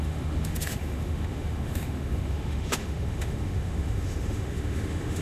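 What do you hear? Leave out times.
Steady low rumble of road traffic, with scattered light clicks and taps as cut pieces of red reef fish are handled on a wooden chopping block.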